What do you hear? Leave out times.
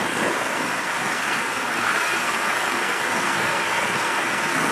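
Recovery lorry's diesel engine running steadily while driving its loading crane to lift the car.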